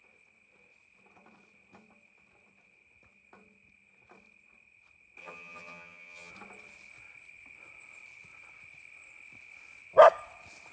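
Insects trilling in one steady, high-pitched drone that grows louder about halfway through. There are a few faint ticks before that, and one short, loud sound near the end.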